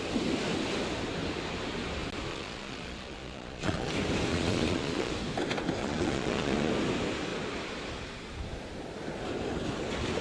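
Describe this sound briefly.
Surf washing onto the shore with wind buffeting the microphone.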